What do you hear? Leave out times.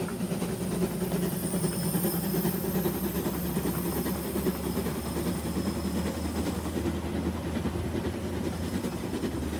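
Narrow-gauge steam train running along the line, a steady, continuous noise of the train moving over the track.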